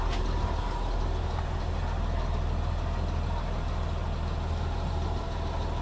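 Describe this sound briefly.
Blue Bird Vision school bus engine idling steadily, heard from inside the driver's cab.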